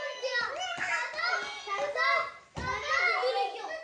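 Young children's voices, high-pitched chatter and squeals while playing, with one dull thump about three-quarters of the way through.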